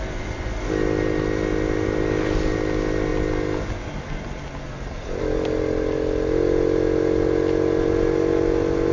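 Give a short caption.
Jawa Betka 50 moped's small 50 cc two-stroke engine running steadily under way, heard from the handlebars with wind rush on the microphone.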